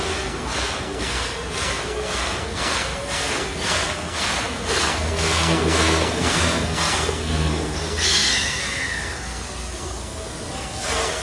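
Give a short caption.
JR Kyushu 8620-class steam locomotive pulling slowly into a station platform, with a low rumble and hiss and the voices of a waiting crowd.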